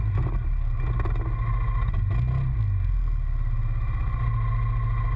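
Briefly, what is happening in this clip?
Quad bike engine, heard from the TGB Target 325 carrying the camera, running on a gravel track with its revs rising and dropping several times.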